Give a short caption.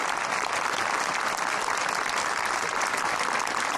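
An audience applauding: the steady, dense clapping of many hands.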